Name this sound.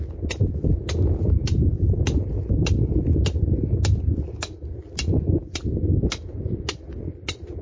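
clicking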